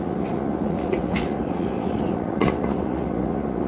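Mouth sounds of someone chewing a mouthful of dry raw cornstarch: a few soft clicks and crunches, the sharpest about two and a half seconds in, over a steady low hum.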